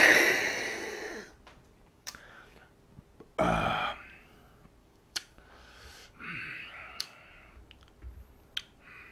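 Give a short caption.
Close-miked mouth sounds of a man drinking a glass of somaek (soju mixed with beer): swallowing, lip smacks and small clicks.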